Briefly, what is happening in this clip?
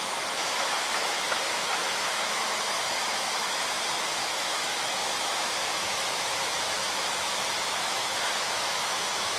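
Steady, even hiss of outdoor background noise with no distinct events.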